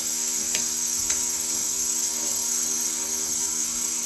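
Steady hum of a small Luminess airbrush air compressor running, with two faint light clicks in the first second and a half.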